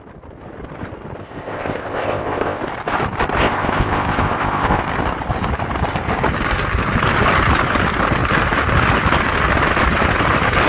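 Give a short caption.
A steady rush of wind and road noise from a car driving at speed.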